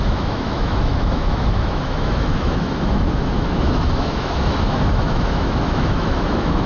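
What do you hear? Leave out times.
Heavy surf crashing and churning in a narrow limestone sea-cliff inlet.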